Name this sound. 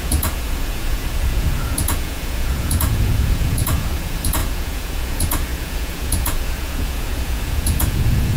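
computer mouse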